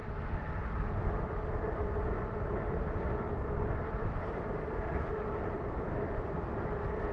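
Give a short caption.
Fat-tire electric bike with a steel-geared BBSHD mid-drive motor riding steadily on pavement: a continuous hum of the fat tires and motor drive, with wind rumbling on the microphone.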